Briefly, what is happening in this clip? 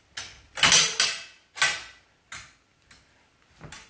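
Sharp metallic clicks and clacks of a stainless steel predator kill trap being loaded with a setting tool.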